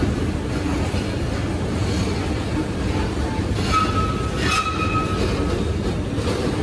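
Steady low rumble of a running escalator and the big terminal hall around it, with a brief high steady tone about four seconds in.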